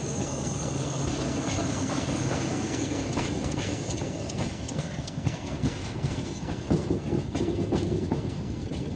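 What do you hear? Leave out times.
Train wheels clicking steadily over rail joints as a train rolls through, over a continuous rumble.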